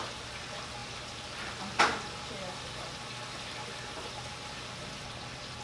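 Steady hissing background noise, with one sharp click about two seconds in.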